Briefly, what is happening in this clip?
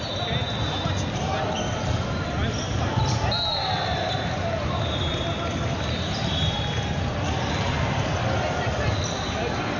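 Busy volleyball gym din: players' voices and calls echoing in a large hall, balls bouncing and being struck, with short high squeaks typical of sneakers on the hardwood court.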